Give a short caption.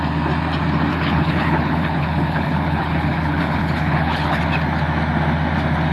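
Komatsu D85E-SS crawler bulldozer's six-cylinder diesel engine running steadily under load as the dozer pushes soil with its blade.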